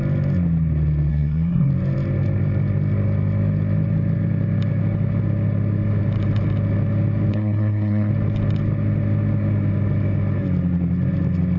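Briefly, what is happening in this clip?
ATV engine running while riding, loud and close.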